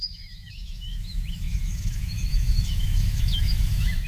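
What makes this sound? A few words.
birds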